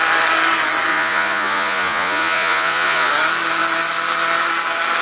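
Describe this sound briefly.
Small nitro glow engine of a radio-controlled drift car running and revving, its pitch rising and falling, with the carburettor set rich.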